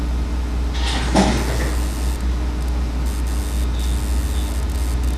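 Steady low hum and hiss of a desk microphone's room tone, with a brief rustle ending in a single sharp click about a second in.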